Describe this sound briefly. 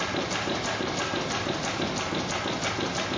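1904 Deutz E12 stationary gas engine running steadily.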